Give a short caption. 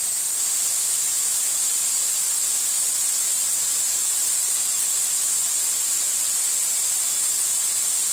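High-powered corded drill running steadily at speed, spinning an engine valve while a razor blade scrapes the carbon off it: a loud, even hiss with no pauses.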